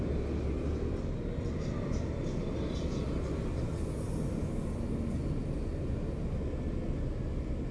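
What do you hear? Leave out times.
Motorcycle riding in city traffic, engine running under a steady rush of wind and road noise on the microphone.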